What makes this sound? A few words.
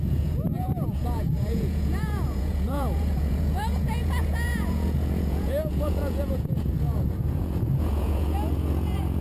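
aircraft engine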